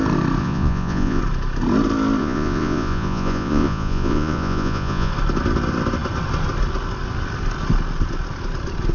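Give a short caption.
Dirt bike engine revving up and down again and again as the throttle is worked over rough trail, with occasional knocks and rattles from the bike.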